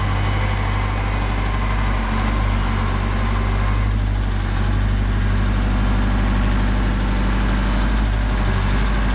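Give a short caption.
Boart Longyear DB520 drill rig's engine running steadily with a deep, even hum.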